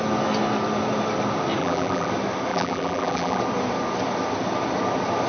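Cabin noise of a Bombardier CRJ-900LR taxiing: a steady hum and rush from its rear-mounted General Electric CF34 turbofans at taxi power, with a thin high whine and a few faint clicks and rattles.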